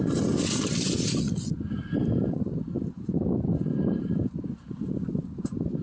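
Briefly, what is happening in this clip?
Uneven rumbling noise on a handheld phone's microphone.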